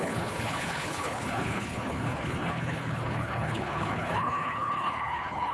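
Crowd of people chattering beside a street as cars drive past, an engine running close by. About four and a half seconds in, a long steady car horn begins and holds.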